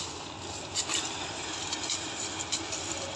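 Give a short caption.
Sugarcane harvester and its attendant truck running steadily while cutting cane, an even engine noise with scattered sharp light ticks and crackles over it.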